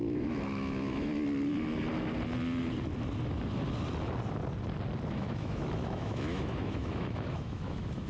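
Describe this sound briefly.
KTM dirt bike engine under way at race pace, its pitch rising and falling repeatedly as the throttle is worked, heard from the rider's helmet.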